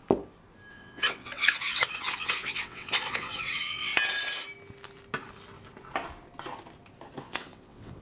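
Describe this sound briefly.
Metal tools scraping and tapping on a work surface as hard candy is worked by hand.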